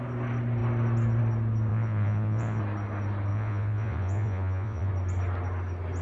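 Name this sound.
airplane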